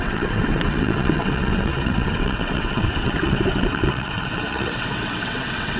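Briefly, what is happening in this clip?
Scuba diver's regulator breathing and exhaust bubbles heard underwater through the camera housing.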